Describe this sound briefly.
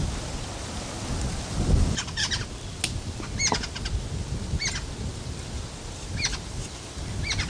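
Birds chirping outdoors.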